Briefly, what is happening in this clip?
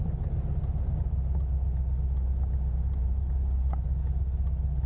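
Motor scooter engine idling steadily.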